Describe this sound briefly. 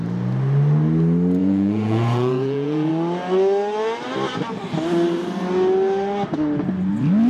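Several supercar engines accelerating hard one after another, each note climbing in pitch and dropping back at every upshift, with loud exhaust.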